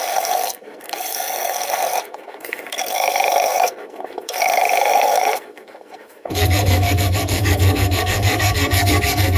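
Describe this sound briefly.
Abrasive paper rubbed back and forth across the steel muzzle face of a muzzleloader barrel, wet-sanding it flat.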